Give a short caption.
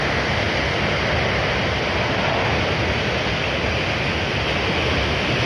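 Steady rushing noise of wind on the microphone.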